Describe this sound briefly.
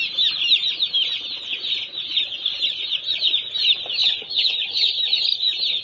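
A large flock of day-old chicks peeping without a break: a dense chorus of many short, high cheeps overlapping.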